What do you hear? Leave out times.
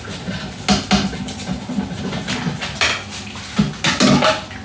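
Kitchenware clattering.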